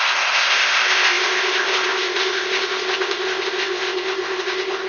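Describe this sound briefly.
Vitamix Ascent A3500 blender running on its highest speed with the dry grains container, milling popcorn kernels into cornmeal.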